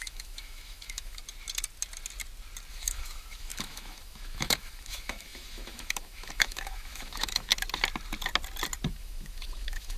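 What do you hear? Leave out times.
Kayak fishing sounds played back fast: a jumble of quick clicks and rattles from hands working a small reel and gear, over water sloshing against the hull and a steady low rumble.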